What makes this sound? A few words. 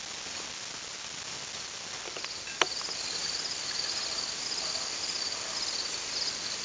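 insect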